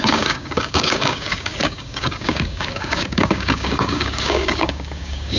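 Cardboard oil filter box being opened and the new filter taken out: scattered light clicks and rustles of handled cardboard.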